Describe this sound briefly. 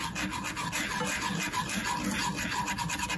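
Melted butter sizzling and crackling in a cast iron skillet while wooden chopsticks stir it, scraping against the pan bottom in quick repeated strokes.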